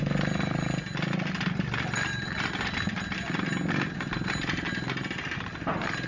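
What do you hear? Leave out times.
Bicycles ridden over a rough dirt lane, rattling, with wind on the microphone.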